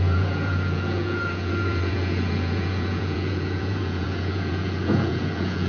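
Large BEML mining hydraulic excavator's diesel engine running with a steady low drone as the machine swings and lowers its bucket. From about four and a half seconds in, rock clatters and scrapes as the bucket digs into the broken rock.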